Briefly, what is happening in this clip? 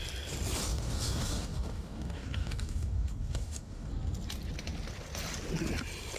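Wind rumbling steadily on the camera microphone, with scattered crackles and clicks of handling noise.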